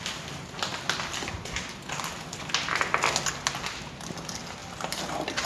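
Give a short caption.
Footsteps crunching and scuffing at an uneven pace, with irregular clicks and crackles underfoot.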